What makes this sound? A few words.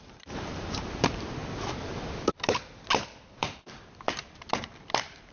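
wood splitting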